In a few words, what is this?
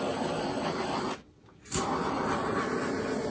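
butane torch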